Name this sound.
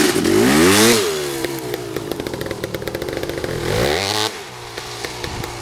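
dirt bike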